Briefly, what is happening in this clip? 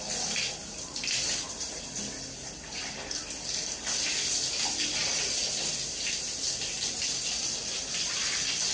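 Shower water running steadily, spraying onto a tiled shower floor, with short wet slaps and squelches as feet in soaked socks shift on the wet floor.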